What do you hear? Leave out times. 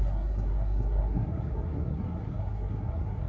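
Vehicle engine idling: a steady low rumble with an even hum.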